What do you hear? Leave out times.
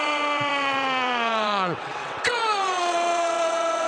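Football TV commentator's drawn-out goal cry in Spanish, calling an equalising free-kick goal.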